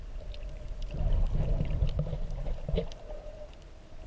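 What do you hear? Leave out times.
Underwater sound picked up by a camera inside its waterproof housing while snorkeling over a reef: a steady droning hum, muffled low rushes of water swelling now and then, and scattered sharp clicks.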